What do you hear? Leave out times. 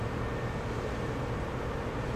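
Hankyu 3300 series electric train running: a steady rumble of wheels on rail and running gear.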